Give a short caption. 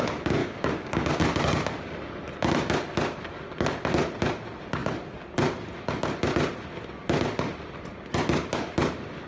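Fireworks display.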